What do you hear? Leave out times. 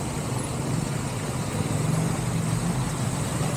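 Steady rushing noise of cars driving through a flooded street, mixed with floodwater running into a storm drain.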